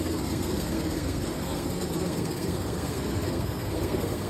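Oat peeling (dehulling) machinery running with a steady, loud mechanical din: a low hum under an even hiss, without breaks.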